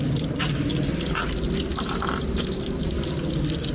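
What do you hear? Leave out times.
Thin stream of water trickling and dripping from a stone wall fountain's spout.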